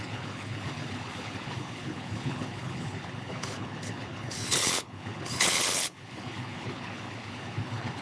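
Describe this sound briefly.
An engine running steadily with a low hum, broken by a few short, loud bursts of hiss.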